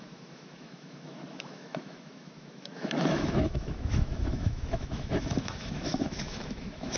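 Tall grass rustling and brushing close to the camera as someone pushes through it on foot, with bumps and low rumble from the movement. Quiet with a few light ticks at first, then much louder from about three seconds in.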